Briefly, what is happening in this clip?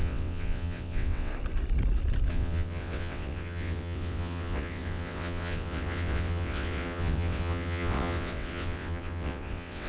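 Enduro e-mountain bike riding down a rough trail: tyres running over the trail surface and the bike rattling with many sharp knocks.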